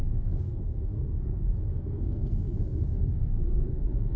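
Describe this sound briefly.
Car road and engine rumble heard while driving in traffic.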